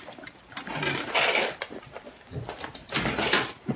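Cockalier puppies' claws clicking and scrabbling on a hard wooden floor, in two bursts: about a second in, and again around three seconds.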